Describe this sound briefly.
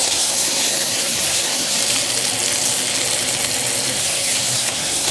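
T-bone steak and sliced onions sizzling in a hot pan: a steady frying crackle with a few louder pops.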